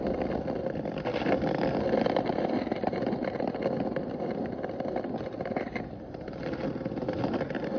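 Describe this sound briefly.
Small hard wheels of a kick scooter rolling over paving stones.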